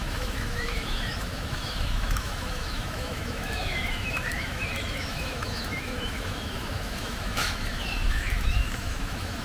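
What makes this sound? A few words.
thunder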